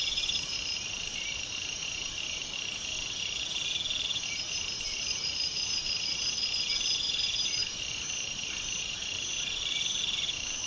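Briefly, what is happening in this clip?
Night insects chirping in a steady, evenly repeating pattern.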